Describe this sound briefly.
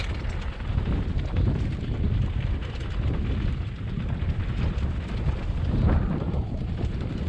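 Wind buffeting the microphone of a camera riding along a narrow, bumpy dirt path, a heavy low rumble mixed with rattles and knocks from the ride over the rough ground.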